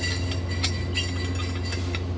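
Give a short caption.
Steel welding plates and a metal rod clinking lightly as they are handled and set in place, with a few sharp clicks.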